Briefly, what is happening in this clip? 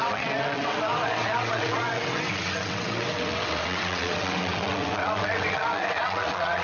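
Several car engines running and revving unevenly as the cars slide around an oval on rear rims fitted with welded steel plates instead of tyres, over crowd voices.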